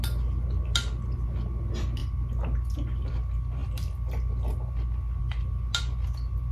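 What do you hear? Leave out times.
A person eating from a bowl with a spoon: scattered small clicks of the spoon against the bowl, with chewing, over a steady low hum.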